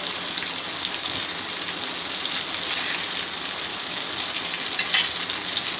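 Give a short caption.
A tilapia tail piece, tomato halves and garlic cloves sizzling steadily in hot mustard oil in a frying pan, with a couple of light clicks of a metal spatula against the pan.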